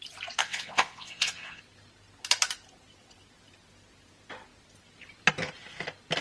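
Cold brew coffee poured from a bottle into a glass mason jar full of ice: liquid splashing with ice cubes clinking against the glass. Near the end, a few sharp clicks as the bottle's cap is twisted back on.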